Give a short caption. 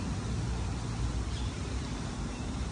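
Outdoor background noise: wind buffeting the phone's microphone as a steady, uneven low rumble.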